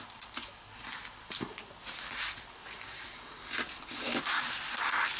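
Thin origami paper (kami) being folded and creased by hand: soft rustles, crinkles and short scrapes, scattered and irregular.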